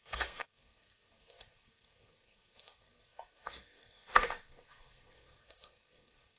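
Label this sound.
computer keyboard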